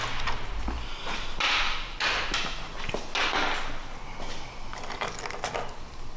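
Metal roller chain rattling and clinking as it is taken off a Maslow CNC's motor sprocket, in several separate bursts with knocks against the wooden frame.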